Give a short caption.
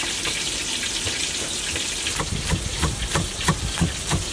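A steady hiss.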